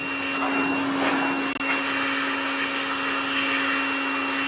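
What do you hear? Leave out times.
Handheld electric air blower running, a steady motor whine with a rush of air, blowing water off a freshly washed window AC unit.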